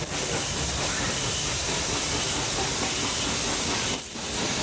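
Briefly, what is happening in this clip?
Norfolk & Western J-class 611 steam locomotive passing close at speed.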